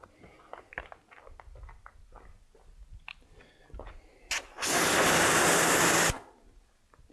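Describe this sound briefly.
Detailing brush scrubbing degreaser foam over engine-bay plastics and under the hood, an uneven run of scrapes, rubs and small clicks.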